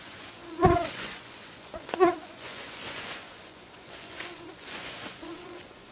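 Hand scythe swishing through long grass in repeated mowing strokes, about one a second, with a fly buzzing close by, loudest twice with a sharp knock each time.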